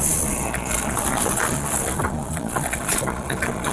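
Police cruiser driving slowly, a steady low engine and road rumble picked up by its dashcam, with scattered light clicks.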